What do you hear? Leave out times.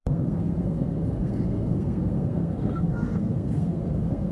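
Airliner cabin noise in flight.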